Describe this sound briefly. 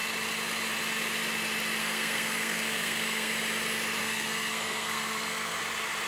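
Dawlance countertop blender running steadily, its motor whirring as it blends watermelon chunks with mint leaves into juice.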